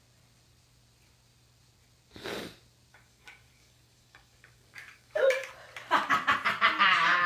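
A toddler's excited, pulsing laughing squeals fill the last two to three seconds. Before that come a short breathy puff and a few light clicks of large plastic building blocks.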